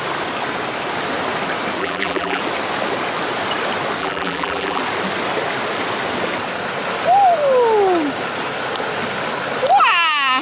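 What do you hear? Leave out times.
Steady rush of flowing stream water.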